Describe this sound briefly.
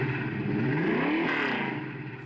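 1979 Pontiac Trans Am's big-block Pontiac V8 running at a steady idle.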